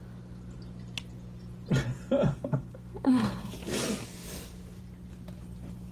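A person's short non-speech vocal sounds: a couple of brief murmurs about one and a half seconds in, then a louder breathy burst about three seconds in, over a faint steady hum.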